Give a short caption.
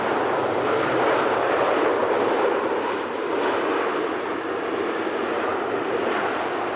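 Jet airliner engine noise close by.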